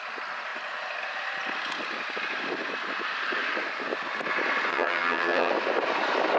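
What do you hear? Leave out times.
John Deere 3050 tractor running a boom-mounted flail hedge cutter against a hedge across the field.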